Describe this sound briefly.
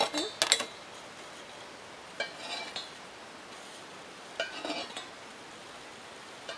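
Steel marking tools, a divider and a pointed scriber, scratching and clicking against a stainless steel bowl while its centre is marked out. The sound comes in about five short bursts of scraping and clicking.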